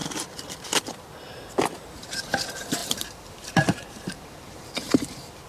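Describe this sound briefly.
Sticks of firewood knocking and clattering as they are handled and set down.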